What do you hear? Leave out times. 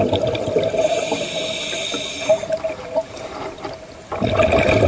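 Scuba diver breathing underwater through a regulator.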